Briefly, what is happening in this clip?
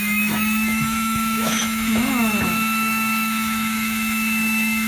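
Mining machine spinning up.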